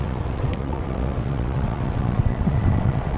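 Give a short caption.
Steady city street traffic: a continuous wash of passing cars and trucks.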